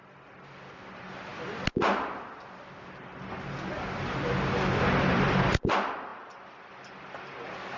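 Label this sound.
handgun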